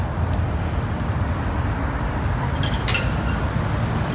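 Low, steady outdoor background rumble, with a short cluster of light clicks about three seconds in.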